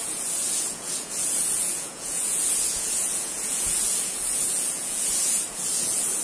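Cloth wiping a chalkboard clean: a rubbing hiss in a run of back-and-forth strokes about a second each, with short breaks between them, easing off near the end.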